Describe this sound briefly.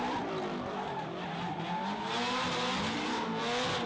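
Two Nissan S13 drift cars drifting in tandem: engines revving up and down again and again, with tyres squealing and skidding.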